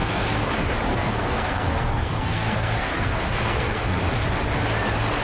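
Beach ambience: surf washing in and wind, over a low steady hum.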